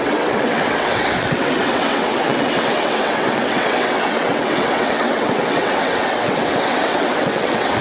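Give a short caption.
Passenger train coaches rolling past at close range, the wheels clattering over rail joints.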